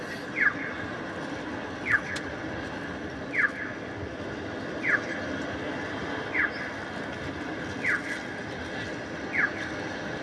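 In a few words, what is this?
chirp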